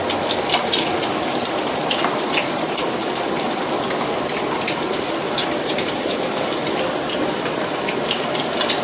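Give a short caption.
Several Japanese Bobtail kittens eating wet cat food together from a plate: a continuous patter of small wet smacking, lapping and chewing clicks.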